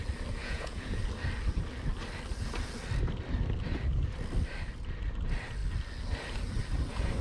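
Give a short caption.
Wind buffeting the microphone of a mountain bike rider's camera over the rumble and rattle of the bike riding fast over rough trail.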